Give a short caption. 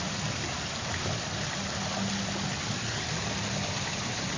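Steady running, trickling water from a landscaped pond, over a low steady hum.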